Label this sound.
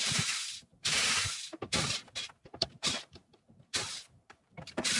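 power driver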